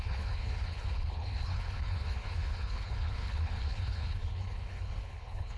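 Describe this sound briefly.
Wind buffeting an action camera's microphone in paraglider flight, a steady low rumble.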